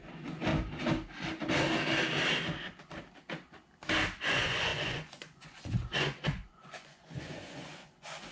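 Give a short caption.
Rocket body tube being worked down over a wooden fin can, the fins sliding into its cut slots: rubbing and scraping with scattered knocks and clicks.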